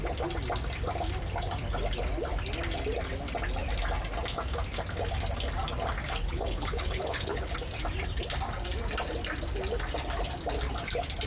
杉福漁港, Liuqiu Township - In the fishing port pier
In the fishing port pier, Traffic Sound, Birds singing
Zoom H2n MS+XY
2 November 2014, ~08:00